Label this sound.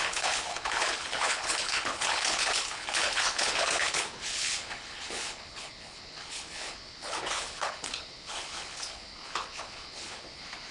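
aluminium foil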